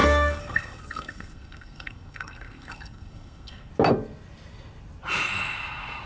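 A sharp glass clink about three and a half seconds in, from a liquor glass or bottle on the table, then about a second of liquor pouring and splashing into a small glass near the end.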